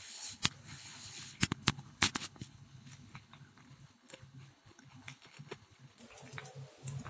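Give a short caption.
Domestic cat chewing small pieces of food, heard as faint irregular clicks and ticks.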